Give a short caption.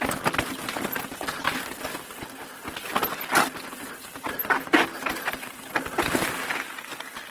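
Evil The Calling mountain bike descending a rocky trail: tyres rolling over rock slabs and gravel, with frequent knocks and rattles from the bike over the bumps.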